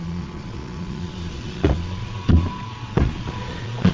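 A boat's air conditioner and its raw-water pump, just switched on, running with a steady low hum and a faint high whine as the pump draws marine antifreeze through for winterizing. About four thumps of footsteps on the deck come in over the second half, the last the loudest.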